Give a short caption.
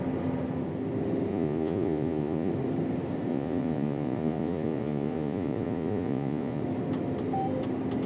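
John Deere S790 combine running steadily while harvesting, heard from inside the cab: an even machine drone with a constant low hum.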